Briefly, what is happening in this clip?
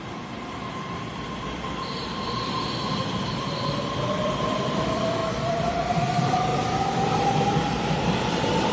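Taiwan Railways EMU3000 electric multiple unit pulling away and accelerating. Its traction motor whine rises steadily in pitch while the rumble of wheels on rail grows louder.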